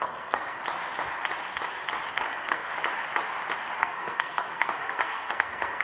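Audience applauding around the ice rink, a dense patter of hand claps with single sharp claps standing out.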